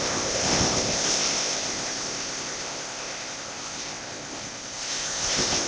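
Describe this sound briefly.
Sea waves breaking and washing ashore.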